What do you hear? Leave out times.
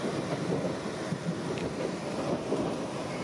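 Steady rumble and rail noise inside the passenger car of an electric express train pulling into a station.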